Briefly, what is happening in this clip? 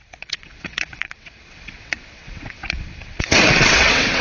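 A close lightning strike.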